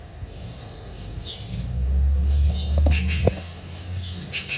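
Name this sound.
songbird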